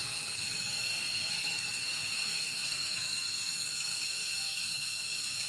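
F-15 fighter's twin turbofan engines at taxi power, giving a steady, loud, high-pitched jet whine as the jet taxis past.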